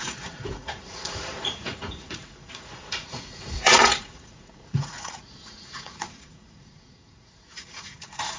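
Hands handling a diffuser's wooden base and its foam-wrapped pump: faint rustling and scraping, with a sharp knock about three and a half seconds in and a softer one a second later.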